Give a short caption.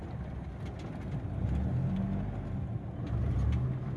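Vehicle engine running while driving, heard from inside the cab.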